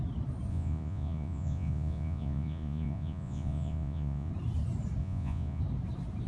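Small birds chirping over a steady low rumble: a quick run of short chirps, about four a second, in the first half, and high arched whistles every second or two.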